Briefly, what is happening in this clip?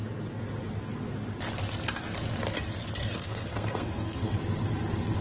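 Stir-frying in a wok over a steady low hum.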